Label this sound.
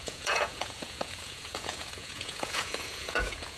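crackling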